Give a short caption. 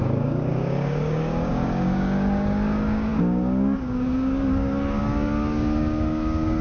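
Motorcycle engine, presumably the rider's Kawasaki Ninja 650 parallel twin, pulling under throttle while riding.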